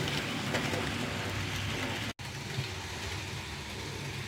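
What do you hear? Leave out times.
N gauge model trains running on the track, a steady motor whir and wheel noise.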